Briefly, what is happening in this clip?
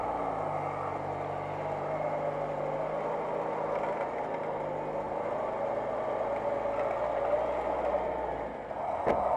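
UAZ-469 off-roader's engine running under load, revving up and down as the vehicle is winched up a steep muddy bank.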